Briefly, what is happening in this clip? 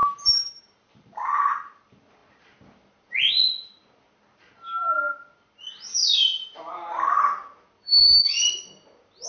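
Caged pet birds chattering: loud whistles, sweeping rising and falling whistled calls and squawks, in short bursts with gaps between them.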